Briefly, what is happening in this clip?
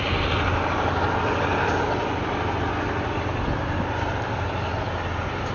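Steady low rumble of distant engines, from road traffic on an overpass and a diesel train down the line.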